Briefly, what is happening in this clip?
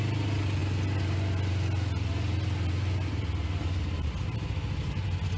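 Side-by-side utility vehicle's engine running under way on a dirt trail, heard from inside its cab: a loud, steady low drone over a broad rushing noise, its pitch shifting a little with speed.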